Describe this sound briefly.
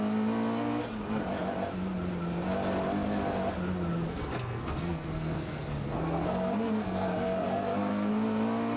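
Ford historic rally car's engine, heard from inside the cabin, revving hard and dropping back again and again through gear changes and lifts.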